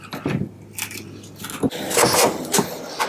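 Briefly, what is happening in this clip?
A tack lifter and pliers pry decorative upholstery nails and gimp trim off a wooden chair seat frame.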